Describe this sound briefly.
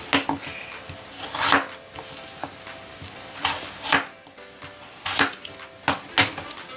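Kitchen knife cutting peeled taro (satoimo) into chunks on a cutting board: sharp, irregular knocks of the blade reaching the board.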